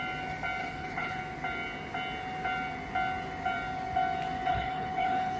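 Japanese railway level-crossing warning bell ringing steadily, about two dings a second, while the crossing's warning lights flash: a train is approaching.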